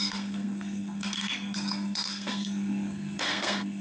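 Clinks and knocks of a glass container and utensil against a glass mixing bowl as soft butter is scraped and tapped out into it. There are several separate taps, the loudest two close together near the end, over a steady low hum.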